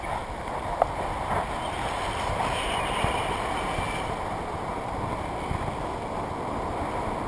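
Steady rush of air past a GoPro camera in its housing as a tandem paraglider flies, with a single click about half a second in.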